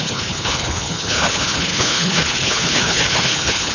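Steam locomotive moving off slowly, its exhaust hissing in regular chuffs about every two-thirds of a second, with steam blowing from the open cylinder drain cocks.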